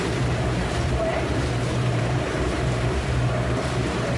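Passenger river tour boat's engine running with a steady low drone, under an even rushing noise of water along the hull.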